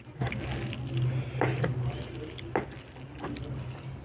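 Wet eating sounds: fingers squishing and scooping saucy rice and meat on a plate, and mouth noises, with two sharp smacks about a second apart near the middle, over a steady low hum.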